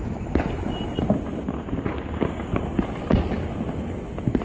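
Firecrackers going off in quick, irregular succession: a dozen or so sharp bangs, the loudest about three seconds in.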